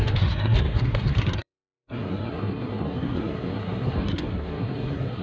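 Steady road and engine rumble heard from inside a moving car in the rain, with raindrops ticking on the windshield. The sound cuts out completely for about half a second near two seconds in, then the rumble comes back a little quieter.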